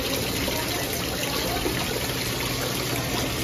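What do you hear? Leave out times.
Small ornamental waterfall falling from artificial rocks into a fish pond: a steady splashing rush of water, with a steady low hum underneath.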